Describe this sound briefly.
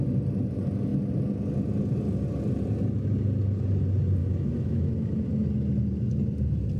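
A motor vehicle's engine running under way, its pitch rising and falling several times as the speed and gears change.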